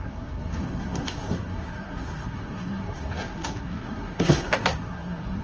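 Kittens scrambling in and around a cardboard box: a few short scrapes and knocks of paws and bodies on the cardboard, the loudest cluster a little past halfway. A steady low hum runs underneath.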